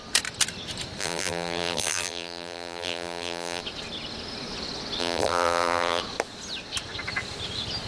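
A quick run of sharp metallic clicks and clatter from handguns being handled, then a lull and two more single clicks a second apart. Underneath is a steady chorus of insects chirring, with a few bird chirps.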